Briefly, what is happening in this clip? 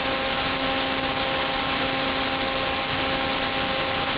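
Steady electrical hiss with a constant hum, made of several fixed tones, unchanged as the quadcopter powers up and flies off. This is noise on the recording's audio line, not the sound of the motors.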